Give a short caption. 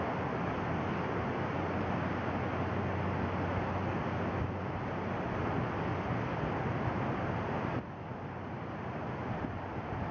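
Steady noise of interstate highway traffic, with wind on the microphone.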